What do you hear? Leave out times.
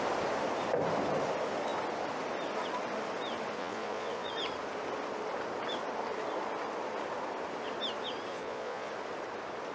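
Wind rustling through a bamboo grove: a steady hiss of moving leaves, with faint short high chirps scattered throughout.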